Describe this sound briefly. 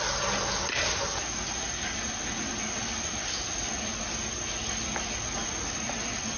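A plastic tofu package being opened and handled.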